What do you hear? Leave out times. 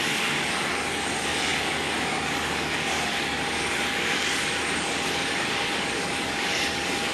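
Jet airliner noise from a Boeing 767 being pushed back from the gate: a constant whine at one pitch over a steady rushing hiss, unchanging throughout.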